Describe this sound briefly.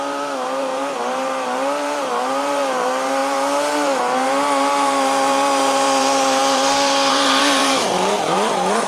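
Toyan FS-L400 four-cylinder four-stroke nitro model engine driving a moped, running at high revs with a thin, high pitch.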